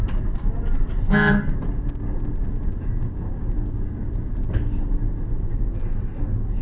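Steady engine and road rumble of a moving bus, with one short horn toot about one and a half seconds in.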